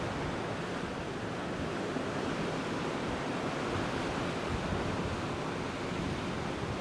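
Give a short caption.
Steady rushing noise of sea water, even and unbroken.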